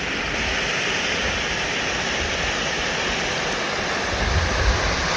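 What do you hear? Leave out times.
Steady rush of a creek's flowing water.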